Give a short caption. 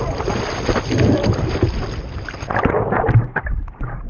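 Lake water splashing and sloshing over a GoPro camera held at the waterline, with waves washing across the housing.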